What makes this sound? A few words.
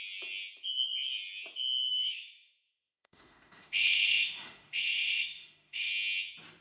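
fire alarm horn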